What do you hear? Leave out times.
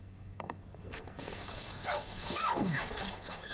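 A carbon fishing pole being shipped back, its sections rubbing and sliding with a run of squeaks and squeals.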